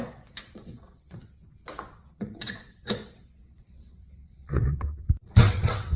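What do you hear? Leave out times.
Handling noise: a string of sharp clicks and knocks.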